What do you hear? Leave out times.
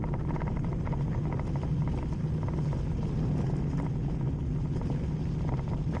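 Mountain bike descending fast on a gravel dirt road: steady wind rumble on the camera microphone over tyre noise, with many small rattles and clicks from the bumps.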